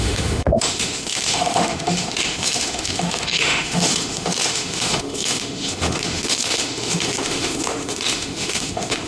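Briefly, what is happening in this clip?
Blocks and chunks of gym chalk crushed and crumbled between the fingers: dense, crisp crunching and crackling.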